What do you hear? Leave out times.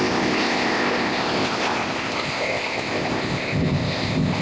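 Sea waves washing and breaking, with wind rushing over the microphone.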